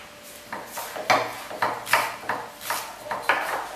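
Kitchen knife slicing through celery stalks and knocking on a wooden cutting board: an uneven run of crisp chops, roughly three a second.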